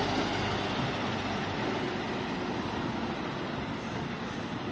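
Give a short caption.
A motor vehicle passing on the street.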